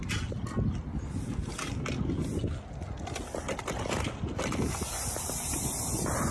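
Metal pole clicking, knocking and scraping as it is lowered from hanging a nest box, over low rumbling handling noise that grows louder near the end.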